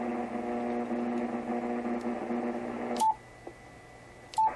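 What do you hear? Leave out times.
HF transceiver's receiver audio as the tuning dial is swept across the bands.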